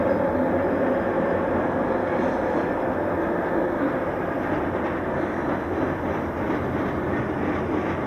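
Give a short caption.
Freight train of tank cars rolling across a steel girder bridge.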